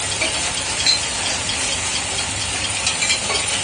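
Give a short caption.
Belt-driven metal-spinning lathes running, with a hand-held spinning tool pressed and rubbing against aluminium pot blanks as they turn.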